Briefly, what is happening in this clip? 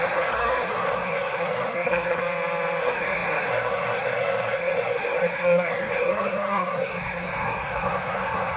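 FPV quadcopter's electric motors whining steadily.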